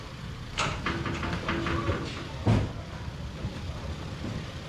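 A run of knocks and clatters, boxes being handled and set down while a truck is unloaded, with a short squeak in the middle of the run. One loud thump follows a little past halfway.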